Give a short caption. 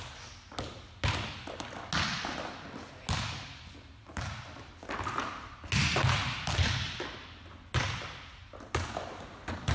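Volleyballs being hit and bouncing off the floor and walls of a gym: an irregular series of sharp smacks, each echoing in the large hall.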